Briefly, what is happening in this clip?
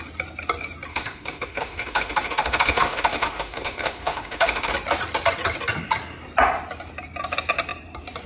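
Wire balloon whisk beating mayonnaise by hand in a stainless steel saucepan: a fast, steady ticking of the wires against the pan, as oil is whisked into the thickening egg-yolk emulsion.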